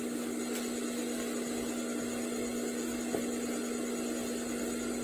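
Steady electrical hum with a faint hiss underneath, likely from a motor or mains hum, with one small tick about three seconds in.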